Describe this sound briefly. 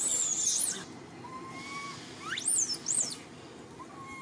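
Repeated high-pitched animal calls: short level whistles and quick squeals that sweep up and down.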